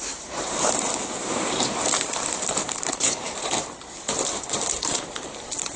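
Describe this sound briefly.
A clear plastic bag holding model-kit sprues crinkles as it is handled.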